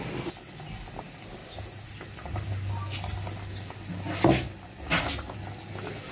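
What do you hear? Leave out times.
Fish broth bubbling at a boil in an aluminium pot as sweet potato leaves are pushed into it, with a few sharp knocks from the pot or utensils.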